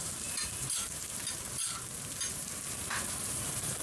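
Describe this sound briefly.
Parathas frying in oil on a large flat metal griddle, a steady sizzle throughout. A metal spatula clicks and scrapes against the griddle plate as the cook turns and presses the breads.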